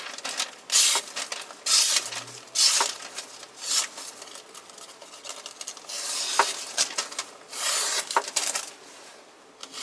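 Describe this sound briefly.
Paper being sliced on a freshly sharpened knife edge.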